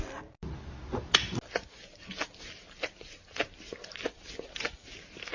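A cat chewing, with a run of short, irregular crunching clicks, about three a second.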